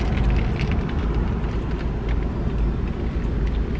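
Steady low rumble of a car idling, heard from inside the cabin, with faint crackles of a flaky croissant sandwich being chewed.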